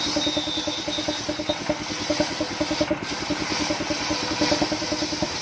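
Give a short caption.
Engine-driven circular sawmill running steadily as a coconut-trunk beam is fed through the blade.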